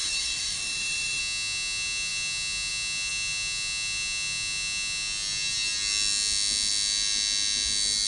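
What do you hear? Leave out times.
Aaron Cain autoloader coil tattoo machine with 8-layer Wesley Verity coils running at 3 volts. It gives a steady, high buzz, tuned as a packer with a medium to fairly hard hit.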